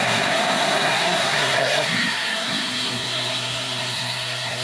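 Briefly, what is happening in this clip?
HyperCube 3D printer running a print: stepper motors holding steady tones that jump in pitch as the moves change, over the steady whir of the hotend and part-cooling fans.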